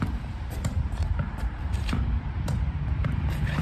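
Tennis ball rallied against a stone house wall: sharp, unevenly spaced knocks of the ball off the racket strings, the wall and the ground, over a steady low rumble.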